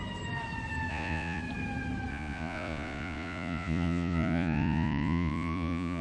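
Emergency-vehicle siren in a slow wail, its pitch falling for about five seconds and then rising again. A low steady drone joins it about three and a half seconds in.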